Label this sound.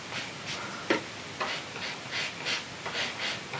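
paintbrush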